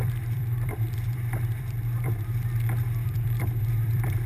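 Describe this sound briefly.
1999 Subaru Forester's flat-four engine running with a steady low drone while driving through deep snow, with frequent irregular knocks and bumps from the car moving over the snow-covered road.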